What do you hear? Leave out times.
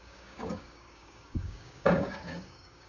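Scattered knocks and clatters of cookware and utensils being handled at a gas stove, about half a dozen in all.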